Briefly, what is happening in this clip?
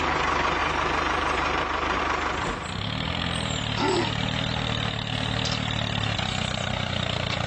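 Tractor-like engine running steadily.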